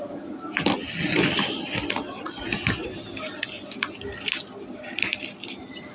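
Hard chunks of roasted Nakumat clay clicking and knocking against each other as a rubber-gloved hand sifts through them in a woven sack, in scattered sharp clicks with a few louder ones.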